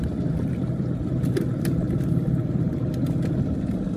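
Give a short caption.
Small boat's engine running steadily, a low even drone.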